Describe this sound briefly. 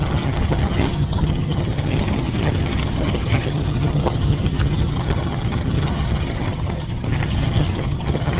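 Wind buffeting the microphone of a mountain bike's action camera, with tyre noise on a dirt trail and the bike rattling and knocking over bumps on a downhill run.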